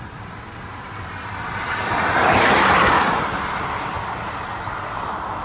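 Steady road rumble of a moving car, with another vehicle passing close by: a whoosh that swells to a peak about two and a half seconds in and fades away.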